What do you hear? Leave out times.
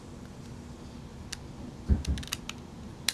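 A few small, sharp clicks and light taps from things being handled on a table.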